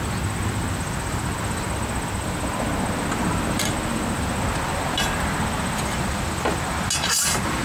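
Metal clinks and knocks from a stainless steel pot and strainer being handled: a few single knocks from about halfway through, then a louder short clatter near the end, over a steady hiss.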